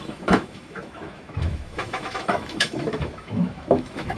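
Scattered knocks and clicks from the boat's fittings inside a sailboat's cabin, with a low rumble and hum underneath; a sharp knock comes about half a second in.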